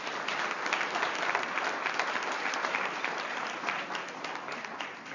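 An audience applauding, many hands clapping together, dying away near the end.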